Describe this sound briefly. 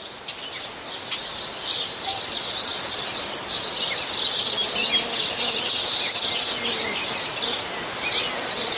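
Outdoor nature ambience.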